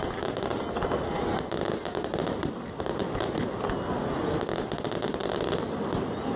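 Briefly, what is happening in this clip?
Fireworks display going off: a steady series of sharp bangs and cracks.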